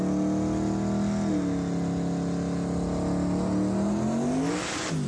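Drag car engine at full throttle down the strip: the pitch climbs, drops at a gear shift about one and a half seconds in, then winds up again. Near the end the car passes with a loud rush and its pitch falls away steeply.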